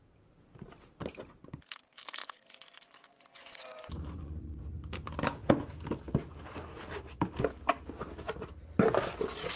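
Hands opening a cardboard shipping box: tape being cut and torn, cardboard flaps scraping and knocking as they are pulled open, and a burst of paper crinkling near the end as a paper insert is lifted out.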